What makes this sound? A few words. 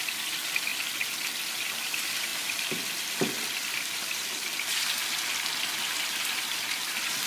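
frying food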